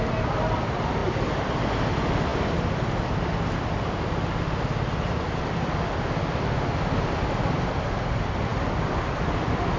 本福村, Hsiao Liouciou Island - Waves and tides
Waves and tides, Birds singing
Zoom H2n MS+XY